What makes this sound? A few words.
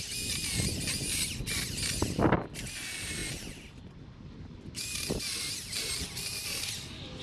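chainsaw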